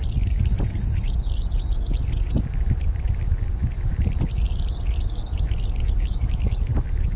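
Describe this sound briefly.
Wind buffeting an action camera's microphone as a mountain bike rolls at speed down a paved road: a loud, steady rumble with a ragged hiss above it.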